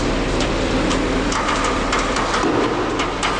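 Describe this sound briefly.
Diesel engine of a slide-bed tow truck running steadily under load, driving the hydraulic winch that drags a derelict Ford tractor up the tilted deck.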